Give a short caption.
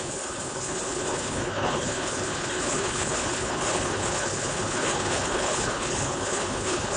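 A metal fire-bell gong spinning on a small lathe with abrasive paper pressed against its face: a steady scraping hiss of sanding over the hum of the lathe.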